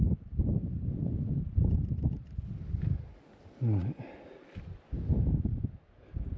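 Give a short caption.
Wind rumbling on a GoPro Media Mod microphone fitted with a furry windscreen, with irregular low thumps of footsteps and handling as the camera is moved about.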